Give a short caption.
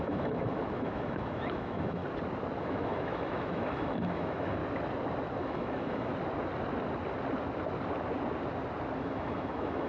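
Water rushing along the hull of a small sailing keelboat under way, with wind on the microphone.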